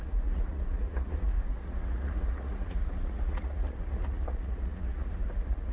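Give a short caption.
Chevy Silverado 4x4 pickup driving over a rough, rocky dirt road, heard from inside the cab: a steady low rumble of engine and tyres with frequent small knocks and rattles as it goes over the rocks.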